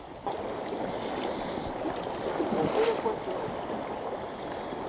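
Footsteps through dry brush, then, about half a second in, the steady rush of a shallow, fast-flowing river running over rocks.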